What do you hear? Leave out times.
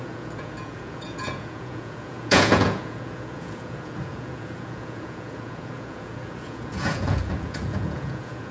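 About five scattered metallic clunks and clinks of steel parts handled on a steel workbench: a rear axle shaft with its hub and the cut-off bearing pieces. A steady hum of shop background noise runs underneath.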